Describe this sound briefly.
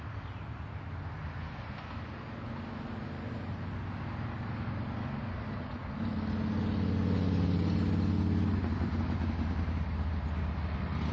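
Road traffic.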